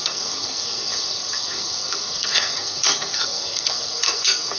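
Several sharp metal clicks and clinks as steel pliers and U-joint bearing caps are handled at a vise. They come in the second half, the loudest a little over two and a half seconds in.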